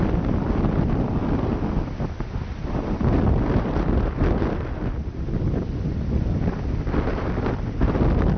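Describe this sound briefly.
Strong wind buffeting the microphone in gusts, over the rush of river current.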